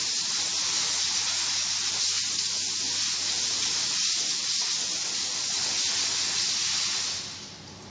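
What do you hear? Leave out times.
Compressed-air blow gun hissing steadily as it blasts air into the stainless mesh basket of a water-pump Y-strainer, blowing it dry after washing.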